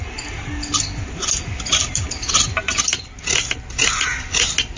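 Fresh coconut flesh being scraped on a grater: an irregular run of short rasping scrapes, about two or three a second.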